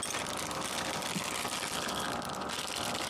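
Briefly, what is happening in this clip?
Clear plastic parts bag crinkling and rustling as it is torn open and handled, with small clicks of a plastic part and its screws.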